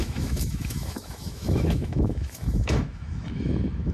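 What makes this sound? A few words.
car chime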